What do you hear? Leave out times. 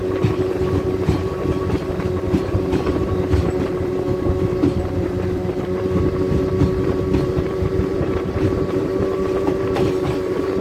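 Outboard motor of a small jon boat running steadily under way, with wind and water rushing past the hull.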